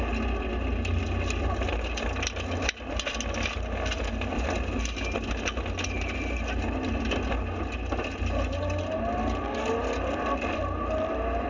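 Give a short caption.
Mitsubishi Lancer Evolution rally car's turbocharged four-cylinder engine at full throttle on a stage, heard from inside the stripped cabin with constant rattling over the drone.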